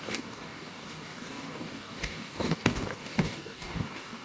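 Steady trickle of running water, with several short knocks and squelches of boots moving in the mud, most of them two to three and a half seconds in.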